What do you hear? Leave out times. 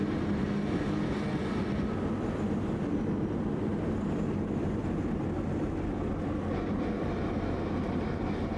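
Road and engine noise inside a moving car: a steady low rumble with a constant hum.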